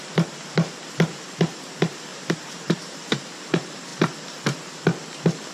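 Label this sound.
stone on wood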